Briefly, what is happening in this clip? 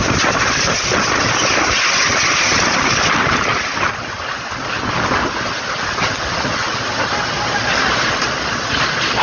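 Typhoon wind and heavy rain as a loud, steady rushing noise.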